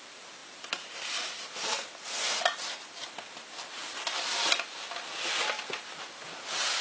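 Irregular rubbing and scraping with a few sharp clicks and small knocks, like handling noise, starting about half a second in. No bell is ringing.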